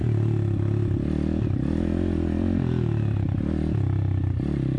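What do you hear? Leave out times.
Apollo RFZ pit bike's single-cylinder engine under way, its note rising and falling again and again as the throttle is worked.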